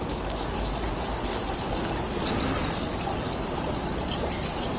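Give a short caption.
A tortoise biting and chewing lettuce: faint, crisp, irregular crunching ticks over a steady background hiss.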